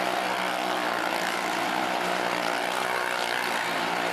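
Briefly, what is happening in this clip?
Motorcycles riding around the inside of a wooden wall-of-death drum, their engines running in a loud, continuous, steady drone.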